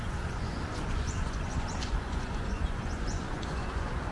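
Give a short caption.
City street ambience: a steady low rumble of traffic, with scattered short high chirps of birds above it.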